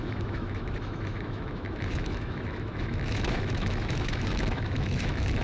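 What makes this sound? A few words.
vehicle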